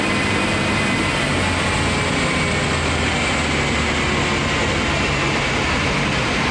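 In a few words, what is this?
car engine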